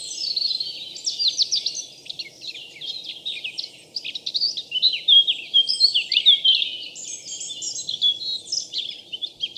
Monte Morello, Viale Giuseppe Pescetti, Sesto Fiorentino FI, Italia - Monte Morello
Soundscape recorded on a late winter afternoon in the woods of Monte Morello, a green area north of Florence.
The sunny and hot (considering the time of the year) day encourages different birds to sing and leave their sonic trace in this nice relaxing place.
Recorded with a Zoom H6 and Sennheiser MKE600.